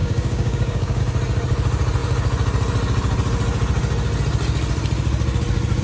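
An engine idling steadily nearby, a low, evenly pulsing rumble.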